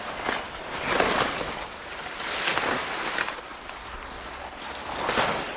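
Leaves and stems of tall weeds brushing and rustling against the camera and clothing while pushing through dense undergrowth, in three swells of rustling.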